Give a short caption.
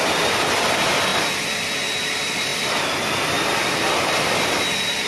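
Kuaierte K2009B (Heatstore Tornado Select) hot-air hand dryer switching on at the sensor.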